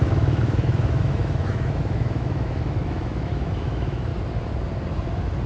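Motorbike engine running, its low pulsing drone slowly fading.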